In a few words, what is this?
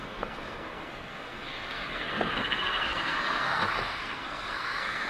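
river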